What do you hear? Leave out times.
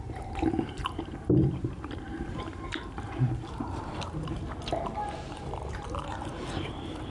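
Close-miked eating: chewing and mouth sounds of people eating momos.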